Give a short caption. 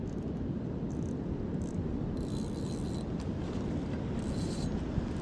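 Steady rush of flowing river water and wind.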